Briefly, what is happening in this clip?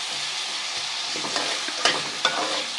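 Chopped onions and ginger-garlic paste sizzling in oil while a spoon stirs them in the pan.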